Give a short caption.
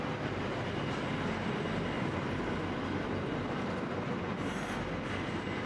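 Long container freight train rolling past: a steady rumble of wagon wheels on the rails, with a faint steady whine in the latter part.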